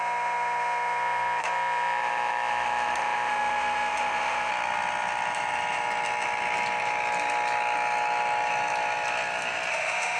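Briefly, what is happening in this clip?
HO-scale brass Union Pacific FEF-1 4-8-4 locomotive model running on track: its frame motor and gearing whir steadily, mixed with a buzzing whine of feedback from the model's unused PFM sound speaker.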